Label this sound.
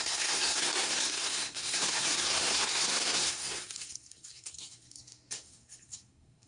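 plastic bag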